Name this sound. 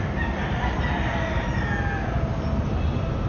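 rooster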